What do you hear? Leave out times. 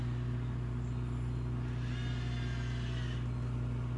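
Shimano Plemio 3000 electric reel whining as its motor winds in line with a hooked hairtail.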